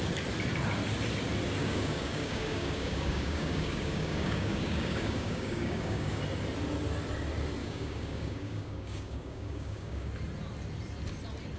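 Low, steady rumble of city street traffic, with people talking in the background.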